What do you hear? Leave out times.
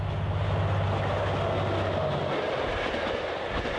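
Diesel locomotive hauling a passenger train passes close by at speed: a steady low engine drone first.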